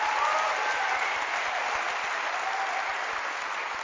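Large audience applauding, the clapping slowly fading.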